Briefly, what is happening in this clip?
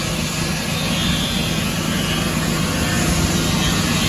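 Mighty Mite portable circular sawmill sawing through a fir log.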